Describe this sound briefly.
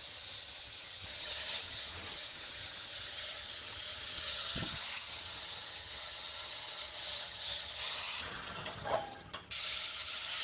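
Electric angle grinder cutting and grinding the steel of a rusty spade blade and socket: a steady high hiss of disc on metal, with a motor whine through the later part.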